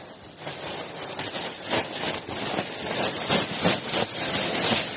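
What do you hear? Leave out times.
Loose straw being poured and shaken out of a plastic bag into a wooden dog house: the bag crinkles and rustles and the falling straw crackles.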